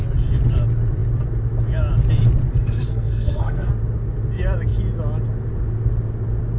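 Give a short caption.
Inside the cabin of a Mitsubishi Lancer Evolution IX on the move: a steady low engine and road hum.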